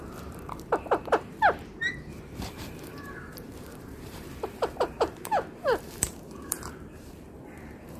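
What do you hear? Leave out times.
Parakeets giving short, squeaky chirps in quick runs of several, each dropping in pitch.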